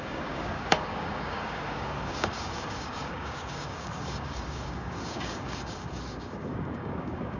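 Hand tools handled on a metal camper roof: two sharp clicks, the louder about a second in, over a steady background hiss.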